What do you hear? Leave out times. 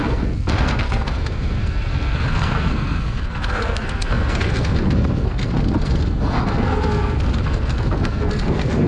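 Wind buffeting an action camera's microphone on a fast mountain-bike descent, with a constant low rumble and the mountain bike rattling and its tyres clattering over rocky trail in frequent short knocks.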